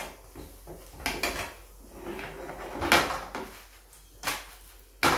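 Steel spatula scraping and knocking against an iron tawa as a paratha is pressed and turned, with the griddle shifting on the gas-burner grate: a string of sharp scrapes and clunks, the loudest about three seconds in.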